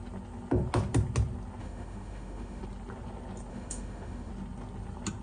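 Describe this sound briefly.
Plastic ramen packaging crinkling as it is handled and opened, with scattered clicks and a few sharp knocks of kitchenware.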